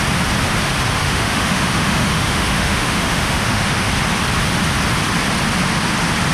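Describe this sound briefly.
DHX-400 'Nimbus' hybrid rocket engine firing steadily on a static test stand: a loud, even rush of noise across all pitches, with no change in level or pitch.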